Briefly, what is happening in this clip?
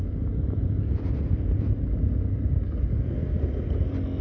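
Yamaha Teneré 250's single-cylinder four-stroke engine running steadily while riding along a dirt road, with wind buffeting the action camera's microphone.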